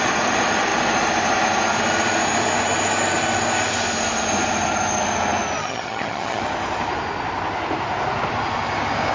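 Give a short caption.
Tatra 813 8x8 truck's air-cooled V12 diesel working hard on a steep sandy climb, revs rising and falling.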